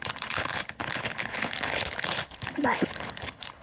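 A clear plastic packaging sleeve crinkling and rustling as it is handled and pulled open, in quick irregular crackles.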